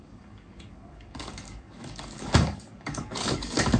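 Rummaging among items on a wooden cupboard shelf: irregular small knocks and clatters as things are shifted about, in a few clusters, with the loudest knock about halfway through and a busy run near the end.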